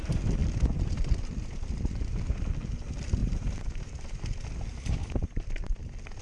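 Canyon Spectral AL 7.0 EX full-suspension mountain bike riding fast down a dirt trail. Wind buffets the action camera's microphone, the tyres rumble over the dirt, and the bike rattles and knocks over bumps.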